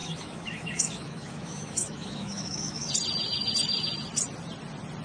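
Birds chirping in short calls about once a second, with a buzzing trill for about a second near the middle.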